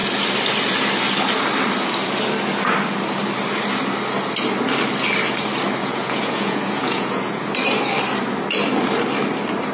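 Flat metal spatula stirring and scraping in a kadai of paneer in watery mustard gravy, with a few sharp taps of the spatula against the pan, over a steady sizzle.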